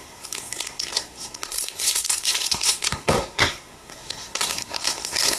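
Foil wrapper of a Japanese Pokémon card booster pack crinkling and being torn open, a dense run of sharp crackles that gets busier about one and a half seconds in.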